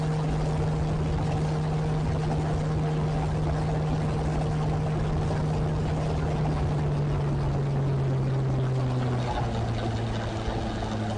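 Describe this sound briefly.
Johnson 9.5 hp two-cylinder two-stroke outboard running steadily at high speed with the jon boat planed out, over a steady rush of water.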